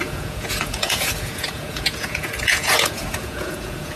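A handful of light, sharp clicks and taps, the louder ones about half a second in and around two and a half seconds in: small craft pieces and tools being handled and set down on the work surface.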